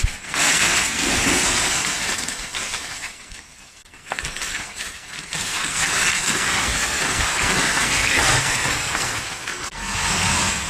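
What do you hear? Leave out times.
Palm fronds and brush rustling and crunching as cut fronds are pulled and dragged through the undergrowth, in several separate stretches.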